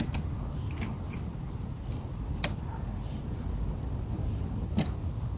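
Pliers clicking on a hose clamp as it is fitted to a coolant hose: a handful of scattered sharp clicks, the loudest near the middle and another near the end, over a low steady rumble.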